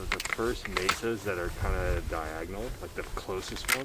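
Low, untranscribed talking between two men, with one sharp click near the end.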